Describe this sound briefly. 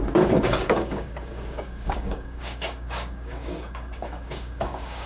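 Scattered small knocks, clicks and rustles of a person moving about a room and handling things.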